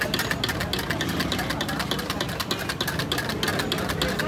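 Wire whisk beating eggs in a stainless steel bowl: rapid, even clicking as the wires strike the metal, several strokes a second.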